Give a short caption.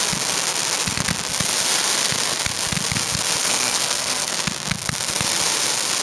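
Fireworks display: a dense, continuous crackle of many small sharp pops over a steady hiss, from rising comets and falling crackling stars.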